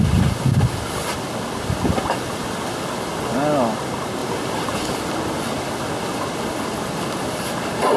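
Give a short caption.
Intermittent light clicks, taps and scrapes as epoxy resin is brushed from a metal paint tray onto a plywood panel.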